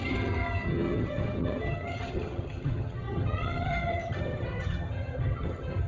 Der Leerstand spricht, Bad Orb - Complaints
While preparing his shop (putting out commodities) he states that the voice of the radio disturbs him. Binaural recording.
Bad Orb, Germany, 14 November 2016